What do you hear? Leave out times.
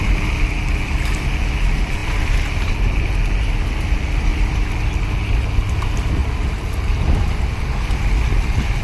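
Steady low rumble of a boat's engine, with wind buffeting the microphone and a hiss of water.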